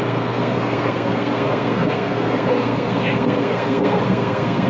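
JR Nara Line electric train running along the track, heard from inside the front car: a steady running hum, with a few knocks from the rails, the loudest about four seconds in.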